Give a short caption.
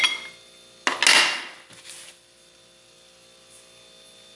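Kitchen utensils handled on a countertop: scattered knocks and clinks of a metal sieve, plastic blender parts and a glass jar.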